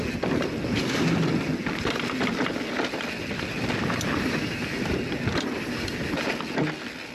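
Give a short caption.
Mountain bike descending a trail at speed: a steady rush of wind on the camera microphone and tyre noise on dirt and gravel, with frequent sharp clicks and rattles from the bike over the rough ground.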